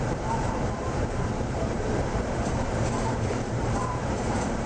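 Yutong ZK6110HGV city bus under way, heard from inside the cabin: its Yuchai YC6G220P-30 six-cylinder diesel engine running steadily with road noise, and light rattles from about halfway through.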